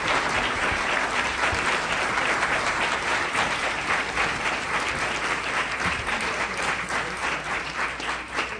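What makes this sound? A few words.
applause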